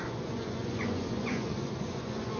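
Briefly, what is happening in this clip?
Honeybees at a hive entrance, buzzing steadily: the low hum of many wings as bees land, fan and take off.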